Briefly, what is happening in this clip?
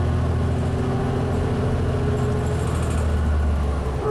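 2004 New Flyer DE60LF diesel-electric hybrid bus heard from inside: the Caterpillar C9 diesel's low drone under the whine of the Allison EP50 hybrid drive, which rises in pitch as the bus gathers speed.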